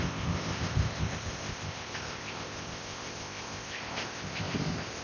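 Insects droning in one steady, high-pitched tone, with gusts of wind rumbling on the microphone.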